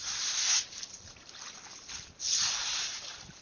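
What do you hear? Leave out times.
Push broom scrubbing out a shallow concrete water basin.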